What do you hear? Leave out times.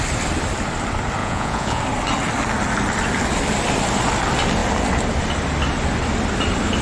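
City street traffic noise.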